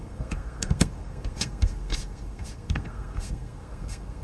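Computer mouse clicking and being handled while a slider is dragged and the timeline is clicked: about ten soft, irregular clicks, the loudest about a second in.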